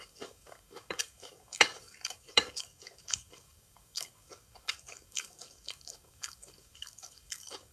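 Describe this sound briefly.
Close-miked chewing of kimchi fried rice and Chapagetti black-bean noodles: a steady stream of wet mouth clicks and smacks.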